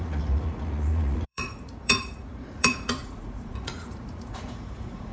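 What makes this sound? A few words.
spoon on plate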